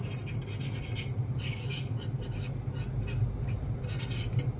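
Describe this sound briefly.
White paint marker scratching across the plastic casing of a Yonex badminton stringing machine in short, irregular strokes as a signature is written, over a steady low hum.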